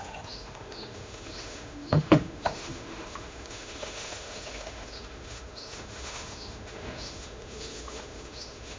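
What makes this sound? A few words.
pouring liquid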